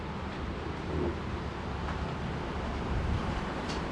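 Steady low background rumble, with one faint click near the end.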